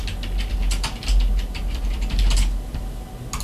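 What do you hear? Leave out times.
Typing on a computer keyboard.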